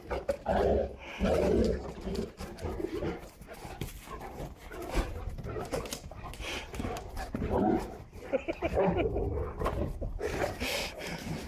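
Several Neapolitan mastiffs wrestling and vocalizing in irregular bursts, loudest about half a second in and again around seven and a half to eight and a half seconds in, with scuffling thuds between.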